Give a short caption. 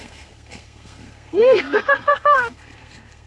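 Low outdoor background with faint scattered small sounds.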